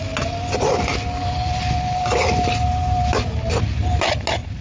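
Metal spatula stirring cut broad beans, potato and masala in a metal pot, scraping through the food and knocking against the pot rim several times.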